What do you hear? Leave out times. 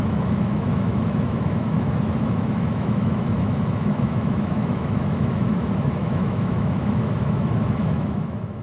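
Gas furnace running.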